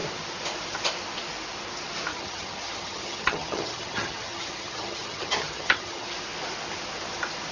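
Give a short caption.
Kitchen knife slicing a cucumber thinly on a wooden cutting board.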